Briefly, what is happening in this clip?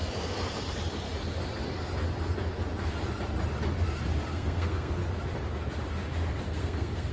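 Freight train of tank cars, covered hoppers and boxcars rolling past.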